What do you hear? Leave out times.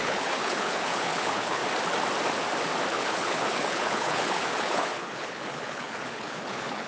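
Steady rush of a trout stream's flowing water and falls, with no other sound standing out.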